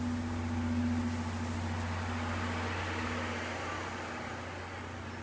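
Passenger coaches of a departing steam-hauled train rolling slowly past: a steady low rumble with wheel and rail noise, slowly fading as the train draws away.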